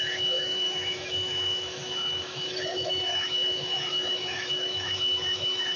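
Electric hand mixer running steadily, its beaters whipping a thick cream mixture in an aluminium bowl, with a steady motor whine.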